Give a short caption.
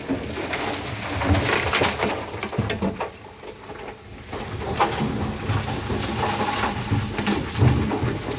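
High-pressure water jet blasting hardened ready-mix concrete out of a concrete mixer truck's steel drum: a dense, continuous spray, with broken concrete and water rattling and splashing against the drum.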